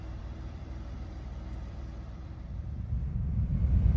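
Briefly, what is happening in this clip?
Porsche 911 Cabriolet's flat-six idling steadily while the power convertible top folds down.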